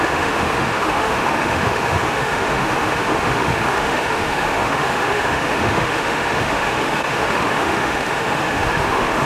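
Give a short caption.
Steady driving noise inside a car cabin cruising at about 90 km/h on wet asphalt: tyre hiss and engine running at a constant pace, with no change in speed.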